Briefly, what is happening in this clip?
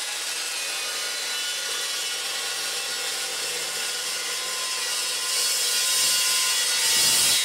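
Evolution Evosaw 355 chop saw, 355 mm carbide-tipped blade, running and cutting through 3-inch schedule 80 steel pipe.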